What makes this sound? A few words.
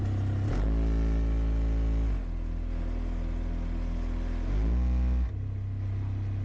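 subwoofer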